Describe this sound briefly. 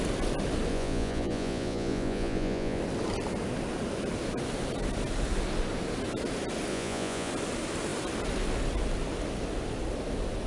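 Ocean surf washing steadily onto a sandy beach.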